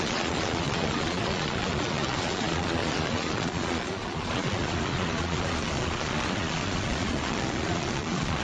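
Typhoon wind with heavy rain: a loud, steady rush of noise.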